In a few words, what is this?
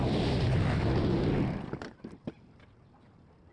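lawn mower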